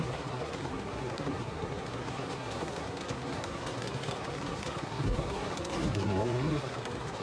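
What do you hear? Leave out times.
Steady rain falling on a car's windshield and roof, heard from inside the car.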